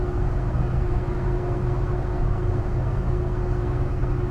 Krematorium Baumschulenweg, Berlin - machine drone from inside
Berlin, cemetery / crematorium Baumschulenweg, drone heard at the basement, at a metal door, coming from inside
(Sony PCM D50, Primo EM172)